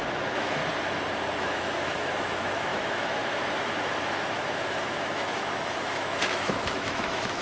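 Steady outdoor ambience, an even hiss with no engine note, and a few light clicks near the end.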